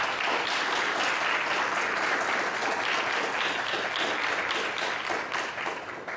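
A small audience applauding: many hands clapping at once, fading out over the last second or so.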